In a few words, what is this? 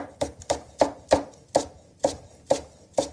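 knife chopping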